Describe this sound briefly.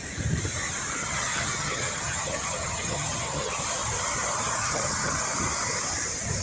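Steady rushing roar of a large waterfall's cascading water, with low gusts of wind buffeting the microphone.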